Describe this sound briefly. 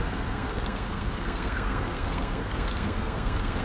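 Makeup sponge dabbing foundation onto the cheek: faint soft pats and ticks over a steady background hiss.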